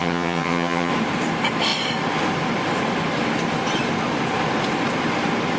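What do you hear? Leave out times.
Steady cabin noise of a Boeing 777-300ER in flight: an even rush of airflow and engine noise with faint steady hums, and a few faint clicks.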